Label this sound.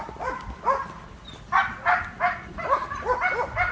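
dog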